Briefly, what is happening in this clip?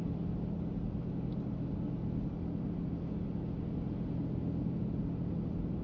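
Steady in-cabin drone of a car driving on a snow-covered highway: low engine hum and tyre rumble.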